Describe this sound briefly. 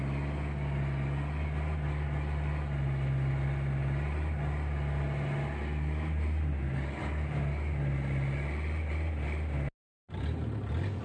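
A boat's engine running steadily as the boat motors along a canal, with a low hum that shifts slightly in pitch.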